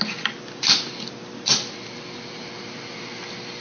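A few faint clicks, then two sharp snaps about a second apart from small hand tools handled while trimming and melting the ends of paracord.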